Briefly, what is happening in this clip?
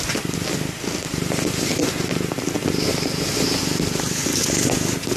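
Domestic cat purring steadily close by, with a few sharp clicks and rustles as it pushes into the pillow and duvet.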